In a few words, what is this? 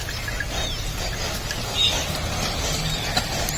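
bird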